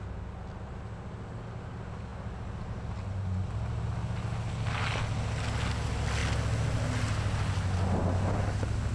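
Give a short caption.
Pickup truck with a front snow plow pushing heavy wet snow.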